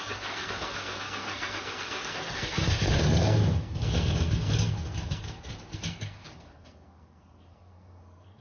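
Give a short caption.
Classic Ford Galaxie being cold-started after sitting for a while.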